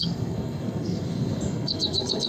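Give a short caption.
White-headed munia singing.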